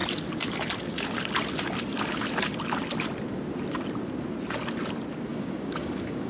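Footsteps crackling through grass and reeds, then wading and sloshing in shallow muddy pond water, over a steady low rumble. The crackling strokes are thickest in the first three seconds or so and thin out as she gets into the water.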